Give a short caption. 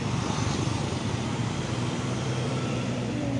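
Diesel trucks passing close by, their engines running steadily with traffic noise around them.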